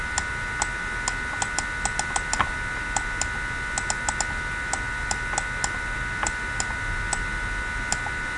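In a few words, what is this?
mouse clicks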